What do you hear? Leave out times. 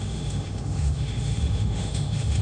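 A wet, soapy rug being scrubbed and scraped: low rubbing and scraping.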